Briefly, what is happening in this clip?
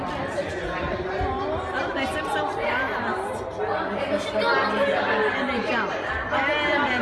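Indistinct chatter of several voices echoing in a large indoor hall.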